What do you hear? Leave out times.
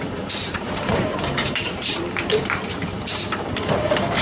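Automatic sugar cone baking machine running, its mechanism giving off a busy, irregular clatter of sharp clicks and clacks over a steady high whine.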